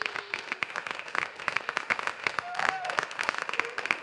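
A group clapping hands, the claps quick and uneven, with a few voices calling out over them.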